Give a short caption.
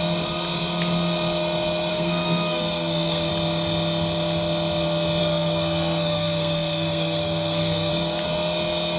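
Electric potter's wheel motor running at a steady speed.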